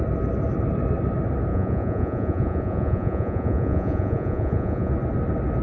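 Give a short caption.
Steady low rumble of harbourside background noise, with a faint steady high-pitched tone above it.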